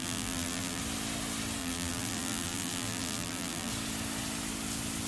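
A steady, low motor hum under a constant hiss, unchanging throughout.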